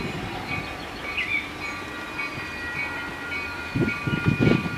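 Railroad grade-crossing warning bell ringing over and over in the distance as a train approaches. A low rumble rises about three and a half seconds in, and a bird chirps once.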